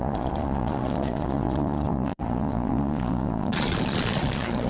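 A hooked fish thrashes and splashes at the water's surface for about a second, starting a little under four seconds in, over a steady low rumble. The sound cuts out for an instant a little past two seconds.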